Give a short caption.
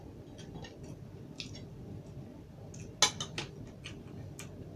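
Spoon clicking and scraping on a ceramic plate as food is scooped up: scattered faint clinks.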